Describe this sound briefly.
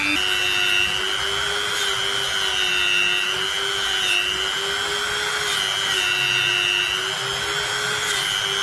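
Dremel rotary tool spinning a polishing wheel against the metal cylinder of a toy revolver: a high whine whose pitch wavers as the wheel is pressed to the metal.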